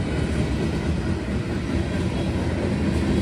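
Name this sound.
freight train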